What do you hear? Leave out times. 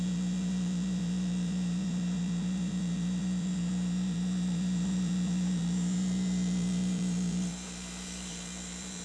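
High-output electric air pump, hung from hooks on a cloth strap to cut its noise, running with a steady electric hum.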